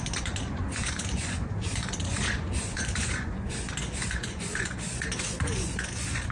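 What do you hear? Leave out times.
Aerosol spray paint hissing from a rattle can in short bursts, mixed with clicks from handling the can and rifle.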